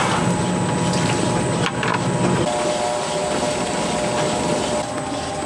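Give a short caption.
Electric feed mixer running.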